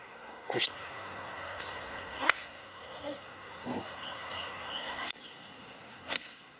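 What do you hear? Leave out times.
Golf clubs striking balls.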